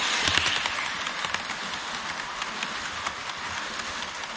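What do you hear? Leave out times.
HO scale model trains rolling along KATO Unitrack: a steady rushing noise of wheels on the track.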